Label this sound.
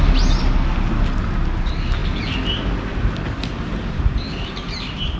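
vehicle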